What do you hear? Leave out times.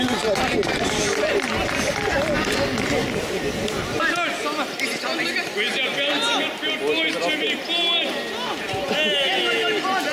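Several voices shouting and calling out across a football pitch during play, none clear enough to make out.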